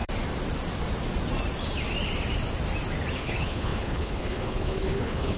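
Natural outdoor ambience: a steady, high insect drone, typical of crickets, over a faint background hiss, with a few faint bird chirps about two to three seconds in.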